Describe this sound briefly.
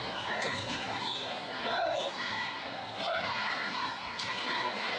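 Basketball being dribbled on a hardwood gym floor during live play, a run of irregular bounces, over the chatter of the crowd in a large echoing gymnasium.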